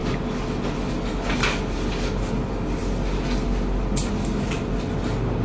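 Paper forms handled and a pen writing a signature on them: a few short, scattered rustles and scratches over a steady low room hum.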